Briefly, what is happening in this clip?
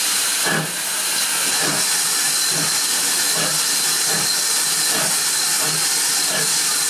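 Ex-GWR 0-6-0 pannier tank No. 9681 pulling away with a train, heard from close behind.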